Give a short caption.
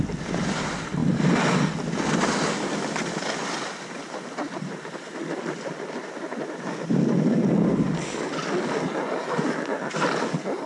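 Skis hissing as they slide through powder snow.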